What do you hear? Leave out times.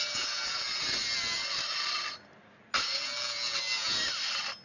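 Cordless circular saw cutting a white plastic wall-sleeve pipe to length in three short runs.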